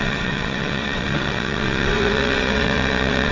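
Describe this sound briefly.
Side-by-side UTV engine heard from inside the cab while driving a dirt track, its note rising and falling as it accelerates and backs off.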